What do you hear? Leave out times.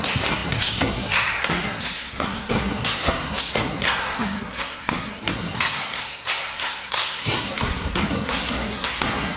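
Steppers stomping and hopping in unison on a hardwood gym floor.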